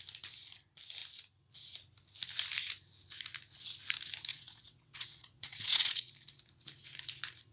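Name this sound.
cloth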